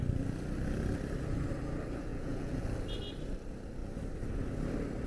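Yamaha MT-15's 155 cc single-cylinder engine running as the motorcycle rides through city traffic and picks up speed, under a steady low rumble. A brief high tone sounds about three seconds in.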